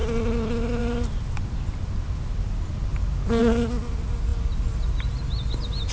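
Honeybee buzzing in flight close to the microphone: one buzz of just over a second at the start and a shorter one about three and a half seconds in, its pitch wavering slightly.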